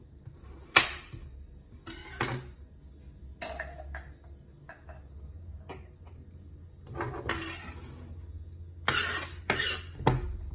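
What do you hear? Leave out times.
Hands handling kinetic sand and setting small blocks down on a hard tabletop.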